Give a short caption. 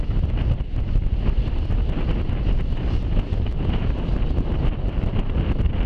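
Historic train running along the track, heard from an open carriage window with heavy wind buffeting on the microphone.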